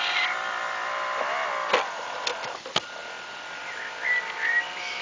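Small electric drive motor of a radio-controlled model warship, whining at a steady pitch that wavers about a second in and then fades. Three sharp clicks come midway, the first the loudest.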